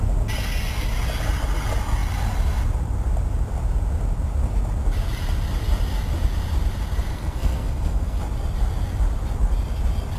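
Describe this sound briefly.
Freight train's autorack cars rolling past, a steady heavy rumble of steel wheels on rail.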